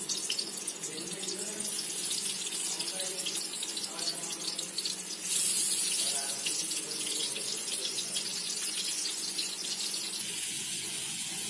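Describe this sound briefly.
Pumpkin slices frying in hot oil in a flat pan, sizzling and crackling steadily.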